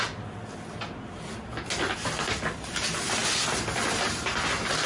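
Paper shopping bag rustling and crinkling as hands rummage inside it, busiest and loudest through the second half, with sharper crackles mixed in.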